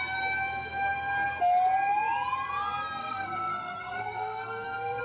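Fire engine siren wailing at a steady pitch, with a second siren tone sweeping upward about two seconds in; the sound cuts off suddenly near the end.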